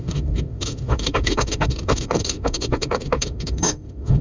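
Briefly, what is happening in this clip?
Irregular metal clicks, taps and rattles of a blower motor and its belly-band mount being slid into position and tightened by hand, with a few louder knocks.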